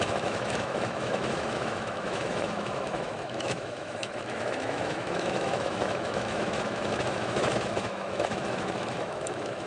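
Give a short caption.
Interior noise of a moving VAZ-21093 hatchback: steady road and tyre noise with the carburetted engine running underneath, and scattered sharp knocks and rattles from the body over the road surface.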